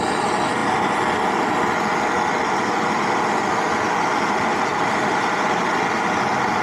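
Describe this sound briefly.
Gas blowtorch burning with a steady hiss, its flame held on the rusted steel of a moped fuel tank to heat the metal before the solder will flow.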